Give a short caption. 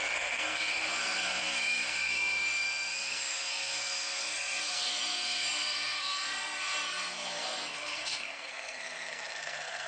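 Sliding compound miter saw spinning up with a rising whine and cutting through a PVC pipe cap.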